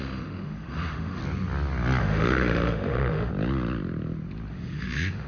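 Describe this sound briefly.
Motorcycle engines running and revving, their pitch rising and falling again and again as the bikes ride.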